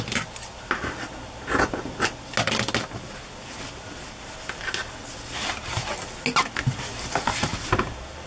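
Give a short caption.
Hands handling a fabric strip and an old hardback book cover on a cutting mat.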